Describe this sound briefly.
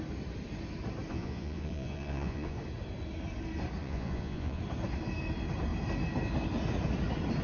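Freight cars of a long mixed train rolling past close by: a steady heavy rumble with clickety-clack of wheels over rail joints, and thin high wheel squeals now and then. The loudness swells and eases a little as the cars go by.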